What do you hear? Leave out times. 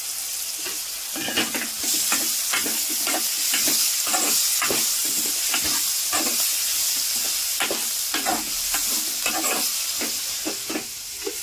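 Onions and green chillies frying in oil in an aluminium pot, sizzling while a spoon stirs, with frequent sharp scrapes and knocks against the pot.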